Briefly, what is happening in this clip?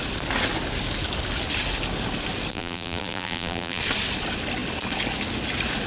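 Water spraying from a hose nozzle onto wet gravel in a plastic classifier sieve over a bucket: a steady hiss and trickle of water washing through the material, with a few sharp clicks.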